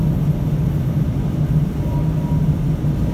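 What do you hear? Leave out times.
Steady low droning hum of a large store's building machinery.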